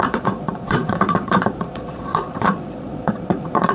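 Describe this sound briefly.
Side cutter snipping the pins of a soldered DIP RAM chip on a circuit board, one pin after another: a long run of sharp, irregular clicks, some in quick pairs.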